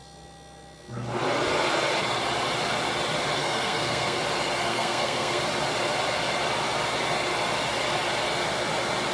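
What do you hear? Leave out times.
Small electric bench sander shaping a tiny plastic curling-shoe slider held on a nail.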